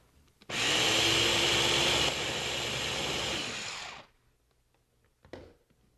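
Small top-motor electric food chopper running for about three and a half seconds, its blades whirring through mashed cauliflower. It drops a little in level about halfway, then winds down as it is released. A few light knocks follow as the jar is handled.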